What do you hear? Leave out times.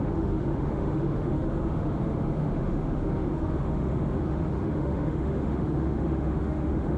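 Steady cabin noise of a Boeing 737-700 in flight: its CFM56-7B jet engines running under climb power together with airflow rush, heard from a window seat beside the engine.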